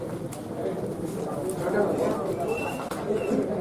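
Several people's voices talking over one another in the background, with no single clear speaker. A brief thin high chirp sounds about three seconds in.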